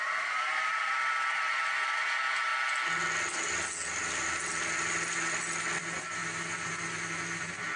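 Sieg SX2P mini-mill's spindle motor rising in pitch up to speed, then running steadily as the end mill takes a facing cut on a metal block. A lower hum joins about two and a half seconds in and stops near the end.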